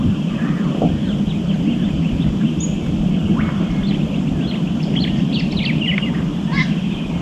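Outdoor ambience of birds chirping and calling in short, scattered notes over a steady low hum.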